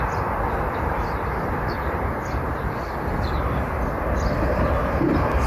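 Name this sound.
birds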